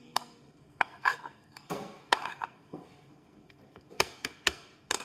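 A metal spoon scraping scrambled eggs out of a frying pan onto a plastic plate: a run of short scrapes and clinks, then three sharp metal taps near the end.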